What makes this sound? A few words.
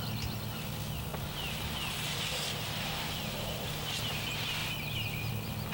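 turkey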